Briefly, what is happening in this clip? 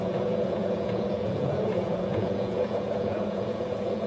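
Potter's wheel running with a steady motor hum while a clay vase spins on it.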